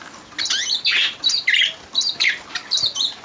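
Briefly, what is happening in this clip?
Eurasian siskins chirping: many short, high calls in quick clusters that come and go, with a few sharp clicks among them.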